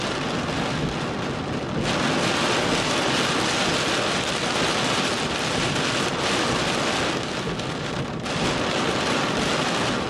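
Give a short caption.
Heavy thunderstorm downpour on a car's windshield, heard from inside the car: a loud, steady hiss that dips briefly a few times.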